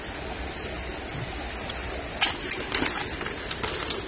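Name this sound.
insect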